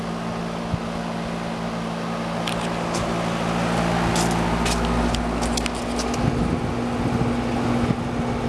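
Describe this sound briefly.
Amana heat pump outdoor unit running: a steady hum from the compressor and its four-blade condenser fan.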